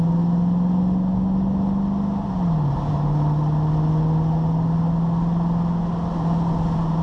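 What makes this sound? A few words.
car engine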